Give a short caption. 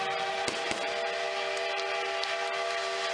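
Fireworks going off.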